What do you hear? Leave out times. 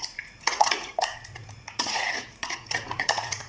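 Eggs being beaten by hand in a bowl, the utensil clicking and scraping irregularly against the bowl's sides.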